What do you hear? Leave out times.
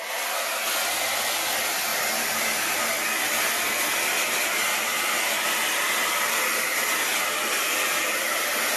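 A handheld hair dryer blowing steadily while it dries wet acrylic paint on a canvas.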